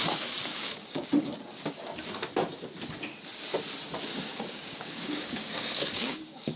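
A man walking out of a small room: footsteps, rustling and scattered light knocks, with one sharp knock about two and a half seconds in. Near the end comes a louder rustle as he pushes through a cloth doorway curtain.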